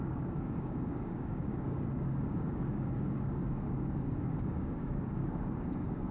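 Cabin noise inside a fully electric Genesis GV70 SUV cruising at 100 km/h: steady road and wind noise with a low hum, about 61 dB on the sound meter. This is the untreated interior before sound deadening.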